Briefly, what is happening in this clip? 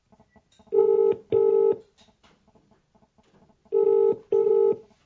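British telephone ringing tone heard through a phone's speaker.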